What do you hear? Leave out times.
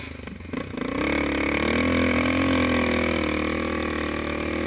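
A Yamaha Raptor ATV's engine runs hard along a rough dirt trail, the revs rising and dipping with the throttle and with brief breaks.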